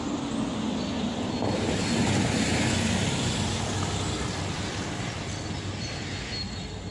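A car driving past close by over brick paving, its tyres hissing on the bricks, and rolling away to a stop; the sound swells about one and a half seconds in and fades slowly.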